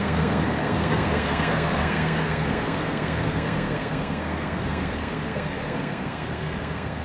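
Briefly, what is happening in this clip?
Chiltern Railways diesel multiple unit pulling away from the platform under power, a steady diesel engine drone.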